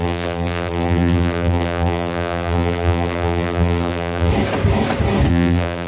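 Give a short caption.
Vacuum cleaner running steadily with a constant whine as its nozzle is worked over a mattress to pull up dust, with irregular low bumps as the head moves across the fabric.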